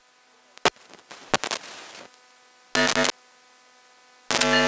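Sound cutting in and out: mostly dead silence, broken by a few single sharp clicks in the first two seconds and two brief bursts of sound holding steady tones, about three seconds in and again near the end.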